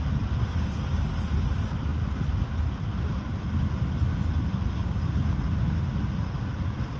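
Steady low rumble and rush of a moving passenger train, heard from inside a ČD InterJet coach (Siemens Viaggio Comfort build) as it runs along the track.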